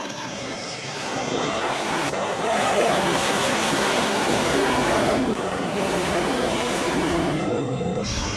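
Carrier-based jet aircraft on an aircraft carrier's flight deck during arrested landings: loud, steady jet engine noise with a brief high whine near the start and another near the end. The sound changes abruptly several times.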